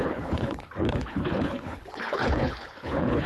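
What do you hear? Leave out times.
Kayak paddling on a river: the paddle blades dip and splash in the water, with scattered knocks.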